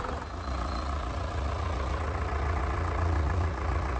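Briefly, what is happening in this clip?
ACE DI 65 tractor's 4088 cc diesel engine idling steadily.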